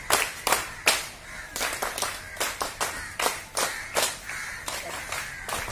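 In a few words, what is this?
clapping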